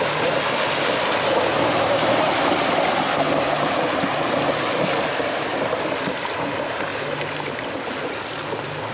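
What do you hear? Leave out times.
Maruti Gypsy 4x4 driving through a shallow rocky river: water splashing and rushing around its wheels over a low engine hum.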